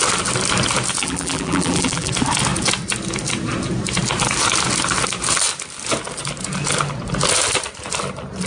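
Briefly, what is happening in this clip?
Clear plastic packaging crinkling and rustling in irregular bursts as hands handle and unwrap a plastic-wrapped sheet of printed paper, with a couple of brief pauses.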